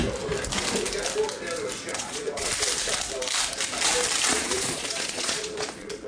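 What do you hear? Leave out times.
A foil trading-card pack wrapper crinkling and tearing as it is pulled from the box and ripped open by hand.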